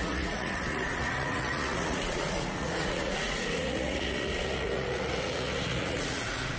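Street traffic passing close by: vehicle engines running, with a steady wash of tyre and road noise and engine notes that shift in pitch.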